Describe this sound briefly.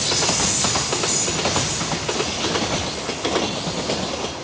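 Freight container train's flatcars rolling past, wheels clattering rhythmically over the rail joints with a hiss of steel on rail.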